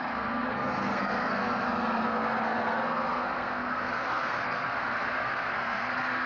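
Steady traffic noise from a four-lane dual carriageway: the tyre rush of passing cars and lorries, swelling slightly about a second in, with a low lorry engine hum under it.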